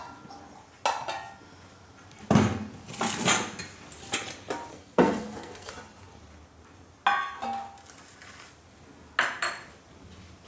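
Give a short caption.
Stainless steel kitchenware handled and set down on a stone countertop: a steel bowl with a spoon and a round steel spice box. There are about ten irregular clinks and knocks, each ringing briefly.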